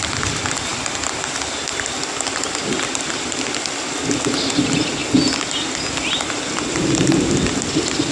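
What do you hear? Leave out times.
Light rain pattering in scattered drops, with a few birds chirping now and then.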